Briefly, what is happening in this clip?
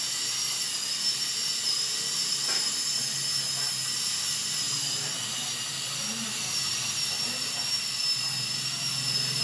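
A steady hiss with a few short clicks.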